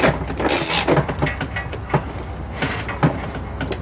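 Ratchet wrench clicking in two quick runs in the first second as it turns the nut of a bearing puller drawing the rear tub bearing out of a Maytag Neptune front-load washer. A few single metallic clicks and knocks follow.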